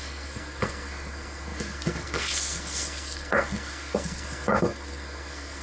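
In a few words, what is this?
rolling pin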